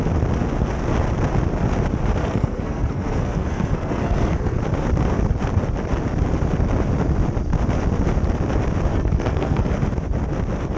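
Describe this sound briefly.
Steady wind buffeting the microphone of a camera mounted on a moving motorcycle, mixed with the bike's running and road noise at cruising speed.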